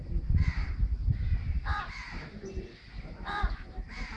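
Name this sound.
crow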